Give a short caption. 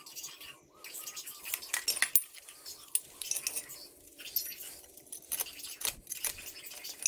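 Steel pieces clinking and knocking as they are handled.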